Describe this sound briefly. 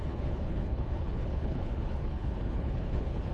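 In-cabin noise of a 2006 Ford Crown Victoria Police Interceptor at highway speed: its 4.6-litre V8 and wind and tyre roar make a steady low rumble.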